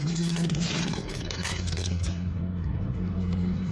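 Foil wrapper of a Magic: The Gathering draft booster pack crinkling as the torn pack is handled and the cards are pulled out, dying down a little over halfway through.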